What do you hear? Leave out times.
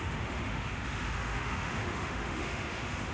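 Steady low rumble and road noise of a moving bus, heard from inside a sleeper berth.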